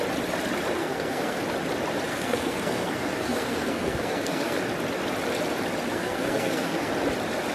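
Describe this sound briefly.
Creek water running, a steady even rush.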